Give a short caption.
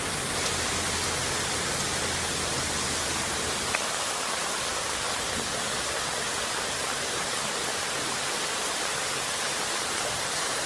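Heavy rain pouring steadily onto pavement and parked cars, an even, unbroken hiss.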